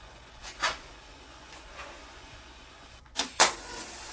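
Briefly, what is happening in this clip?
Electric arc welding of stainless steel to steel: the arc hisses steadily in stretches that start and stop.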